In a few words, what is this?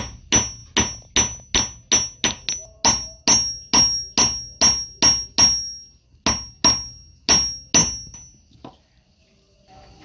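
hammer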